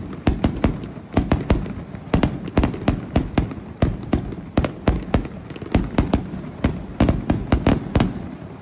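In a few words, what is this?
firework cake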